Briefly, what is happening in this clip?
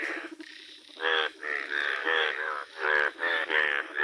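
Chorus of Indian bullfrogs (Hoplobatrachus tigerinus), the males' breeding calls: many overlapping croaks repeating rapidly.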